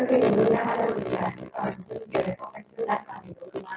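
A person's voice, heavily garbled and distorted as it comes over a video call. It is densest in the first second and a half, then breaks into choppy fragments.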